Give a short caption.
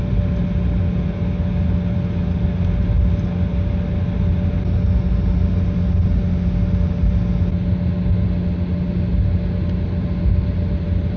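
Cabin noise inside an Embraer E175 jet airliner: the engines running steadily under a low rumble with a constant hum.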